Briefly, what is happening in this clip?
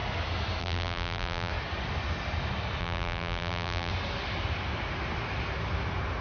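Jet airliner engines whining, a steady layered whine that drifts slowly in pitch, over a continuous low rumble.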